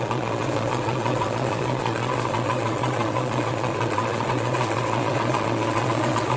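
Brother electric sewing machine running steadily at speed, the needle stitching a straight seam through fabric; the motor stops near the end.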